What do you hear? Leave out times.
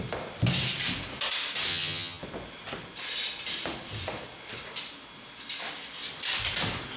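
Steel rapier and dagger blades clashing and scraping in quick, sharp strikes, mixed with foot stamps on a wooden floor. The loudest clash.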